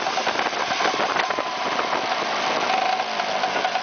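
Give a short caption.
Vespa PX scooter's single-cylinder two-stroke engine running at a steady cruising speed with wind rush.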